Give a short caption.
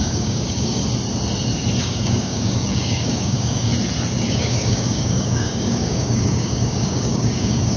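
Crickets chirping faintly and steadily over a low hum.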